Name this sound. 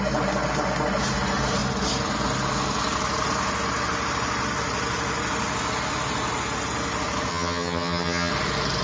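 diesel engine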